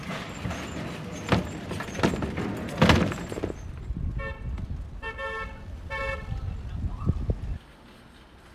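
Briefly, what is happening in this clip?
Cargo bike riding over a city street: the box rattles and knocks over a low rolling rumble.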